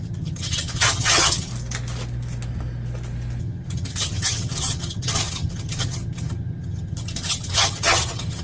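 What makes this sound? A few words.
foil wrapper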